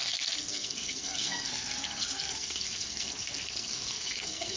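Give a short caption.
Food sizzling as it goes into hot oil in a wok.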